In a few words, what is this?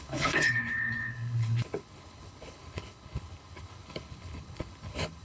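hand tool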